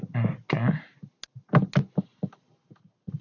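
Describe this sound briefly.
Computer keyboard keys and mouse buttons clicking in irregular, separate taps while code is typed and edited.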